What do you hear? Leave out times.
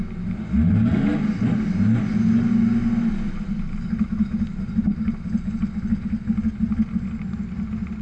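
Drift car engines idling steadily.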